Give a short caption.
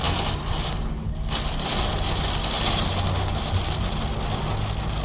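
Heavy rain and strong wind beating on a car, heard from inside the cabin over a steady low rumble.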